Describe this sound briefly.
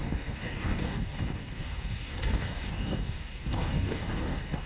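Wind rushing over a bike-mounted action camera's microphone, with the rumble and rattle of a downhill mountain bike's tyres and frame on a dirt trail.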